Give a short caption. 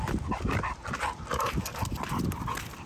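Footsteps walking on wet pavement, with irregular knocks, while a large dog pants close by.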